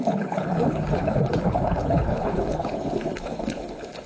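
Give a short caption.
Underwater ambience: a constant fine crackling, with three slow swells of low rushing water noise.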